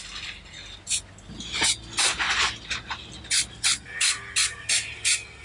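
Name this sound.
spray paint can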